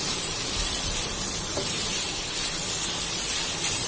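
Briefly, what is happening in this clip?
Sliced potatoes sizzling as they fry in oil in a pan, growing a little louder as they go, with a few light taps and scrapes of a wooden spatula stirring them.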